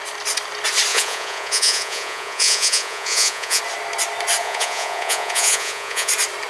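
Marker pen writing a word on paper: a quick run of short, irregular scratchy strokes.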